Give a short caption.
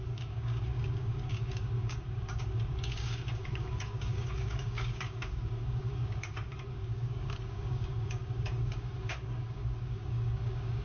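Steady low hum of a commercial kitchen's gas burner and exhaust, with scattered sharp metal clicks of tongs knocking against a stainless steel pan as seafood risotto is turned.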